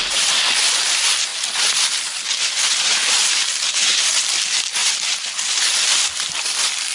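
Footsteps of people and goats crunching and rustling through a thick layer of dry fallen leaves, a steady dense crackle without a break.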